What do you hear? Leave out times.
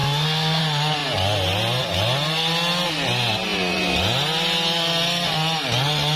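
Husqvarna 3120 XP two-stroke chainsaw cutting through a thick trembesi log under load, its engine note wavering as the chain bites.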